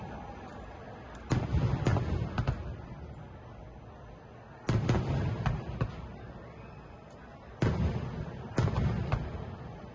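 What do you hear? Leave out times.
Aerial fireworks shells bursting.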